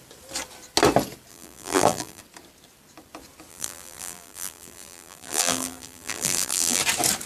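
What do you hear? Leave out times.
A large printed circuit board being handled and turned over, knocking and rubbing against the work surface in irregular clatters and scrapes.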